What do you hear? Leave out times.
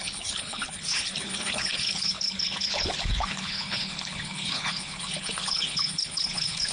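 Evening chorus of insects and frogs at a rice-paddy pond.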